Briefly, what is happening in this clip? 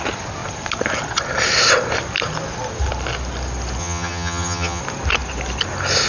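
A person chewing and biting into roast duck, with irregular small crunches and clicks.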